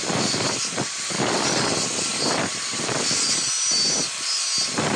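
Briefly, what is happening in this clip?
Angle grinder with a cutting disc cutting through a flat steel bar: a steady high whine with a hiss, and harsh cutting noise that swells and fades many times as the disc bites into the steel.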